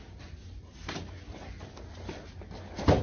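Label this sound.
body fall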